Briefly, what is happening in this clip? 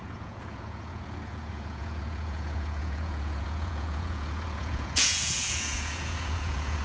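1992 International fuel truck's engine idling steadily.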